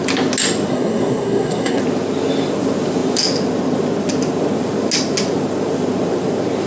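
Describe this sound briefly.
Light, sharp clicks and taps of plastic Lego parts being handled, five or so spread out.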